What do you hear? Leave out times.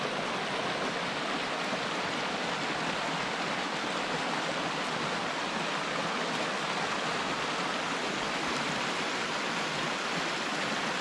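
Creek water pouring over a low rock ledge and through small rapids, a steady, unchanging rush.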